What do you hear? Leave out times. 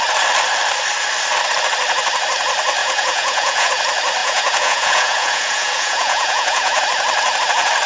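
SeeMeCNC Orion delta 3D printer running a print, its motors heard sped up tenfold as a steady high, fast-warbling whir with nothing below a fairly high pitch.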